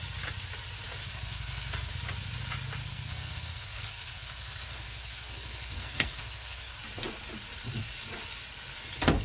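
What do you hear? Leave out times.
A spoon stirring and scraping dip sauce in a bowl, with scattered clicks and a few sharper knocks of the spoon against the bowl, over a steady hiss.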